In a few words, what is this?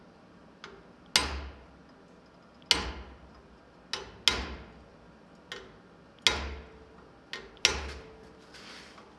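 hammer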